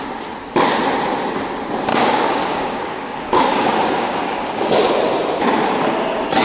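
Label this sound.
tennis racket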